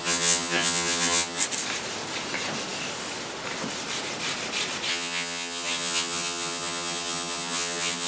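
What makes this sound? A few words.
cloth wiping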